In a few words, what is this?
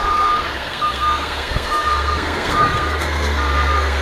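reversing alarm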